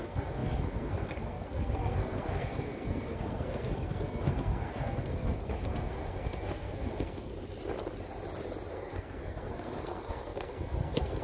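Wind rumbling on a phone microphone over the steady rolling of inline skate wheels on pavement, with a few faint clicks.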